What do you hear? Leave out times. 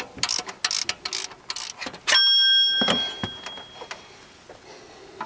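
Socket ratchet wrench clicking in quick runs as bolts are turned.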